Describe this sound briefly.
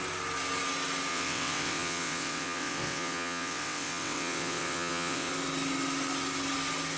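iRobot Roomba s9+ robot vacuum running: a steady whir of its suction motor and brushes.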